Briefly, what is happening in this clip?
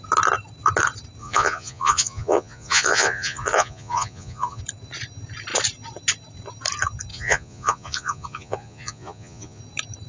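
Close-miked chewing: wet, sticky mouth clicks and smacks.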